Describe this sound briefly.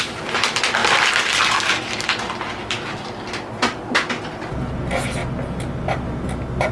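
A sheet of paper being crumpled by hand.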